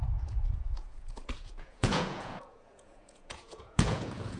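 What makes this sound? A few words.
throwing ball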